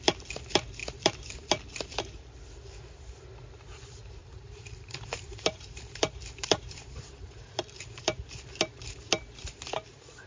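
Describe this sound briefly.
Irregular clicks, creaks and scrapes of 3/4 inch flexible drip-irrigation tubing being twisted and pushed by hand onto a plastic T connector until it seats at the fitting's neck.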